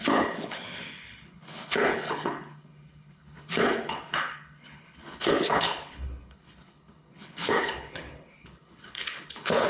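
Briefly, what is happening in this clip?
Cleaver chopping a potato into chunks on a wooden cutting board.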